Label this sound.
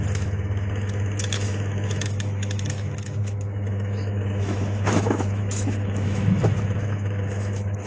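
speaker hum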